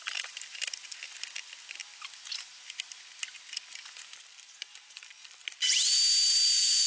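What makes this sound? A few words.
router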